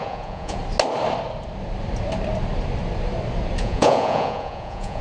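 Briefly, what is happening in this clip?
Ruger .22 pistol shots in an indoor range.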